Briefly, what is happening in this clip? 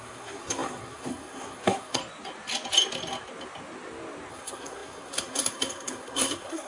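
Light metal-on-metal clicks and taps from hands fitting the threaded depth-stop rod to the cast-iron drill press head.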